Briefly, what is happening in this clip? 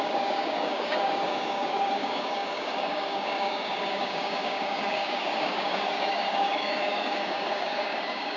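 Train rolling past on the track.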